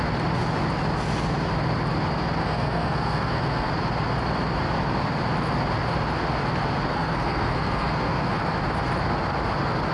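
Steady low drone of parked semi trucks' diesel engines idling, with a brief hiss near the end.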